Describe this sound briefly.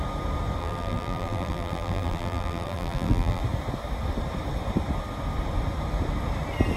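ÖBB Taurus (class 1116) electric locomotive pulling a Railjet train slowly away from a standstill.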